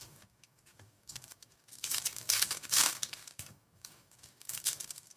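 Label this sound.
foil wrapper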